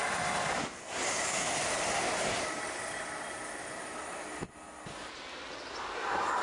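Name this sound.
train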